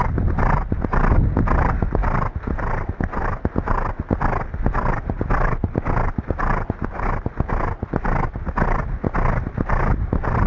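A horse running on a sandy track: its hoofbeats and breathing come in a steady, even rhythm.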